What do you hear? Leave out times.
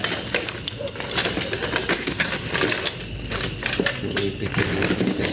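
Repeated short clicks and clinks of small hard objects, with a voice faintly in the background.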